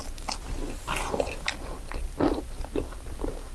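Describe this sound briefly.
A person biting into and chewing crisp croffles (croissant waffles), a steady stream of small crackling crunches with louder bites here and there.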